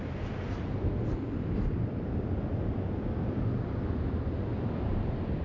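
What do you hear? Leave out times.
Steady roar of rushing water from a waterfall, mixed with wind noise on the microphone.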